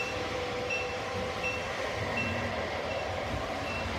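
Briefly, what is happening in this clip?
O scale model trains running.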